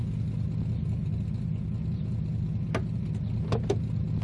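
Car engine idling with a steady low hum. About three seconds in come a few sharp clicks of a car door latch, and the passenger door opens.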